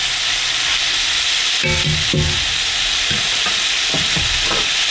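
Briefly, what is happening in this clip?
Shredded bear meat and cranberries sizzling in a cast-iron skillet while a wooden spoon stirs and scrapes them, with scattered knocks of the spoon against the pan.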